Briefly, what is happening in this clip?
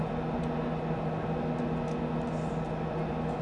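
Steady hum.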